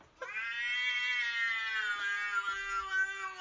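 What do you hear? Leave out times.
Domestic cat giving two long, drawn-out meows.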